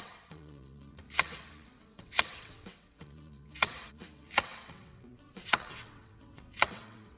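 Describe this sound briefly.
A large kitchen knife chopping fresh okra pods into pieces on a bamboo cutting board, each cut ending in a sharp knock of the blade on the board.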